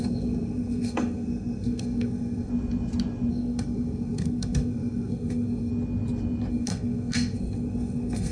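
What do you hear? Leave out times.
Scattered light clicks and taps of a thin metal drive caddy and small laptop parts being handled and fitted by hand, over a steady low hum.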